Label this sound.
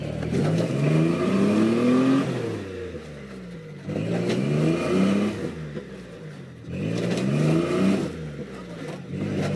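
truck engine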